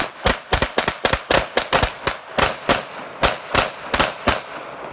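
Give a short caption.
Rapid, uneven gunfire from a Mossberg 715P .22 LR pistol and a Taurus G2C 9mm pistol emptying their magazines together.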